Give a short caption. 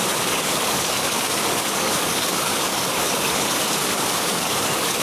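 Steady rain, an even hiss that does not change.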